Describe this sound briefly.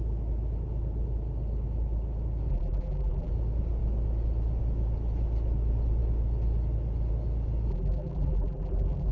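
Steady low drone of an 18-wheeler's engine and tyres heard from inside the cab while driving at speed.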